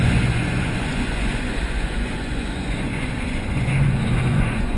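Sea-Doo personal watercraft running at low speed, a steady muffled hum under the wash of water sloshing around the hull.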